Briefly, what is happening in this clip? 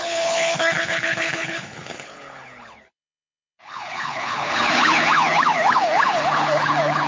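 Rally cars at full race pace in a series of short passes, engines revving hard, their pitch climbing and dropping through gear changes and braking.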